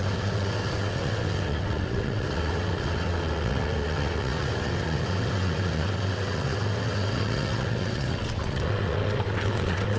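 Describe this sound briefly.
Onboard sound of a dirt-track street stock race car's V8 engine running hard at racing speed, a loud, steady drone with brief small dips as the driver lifts for the corners.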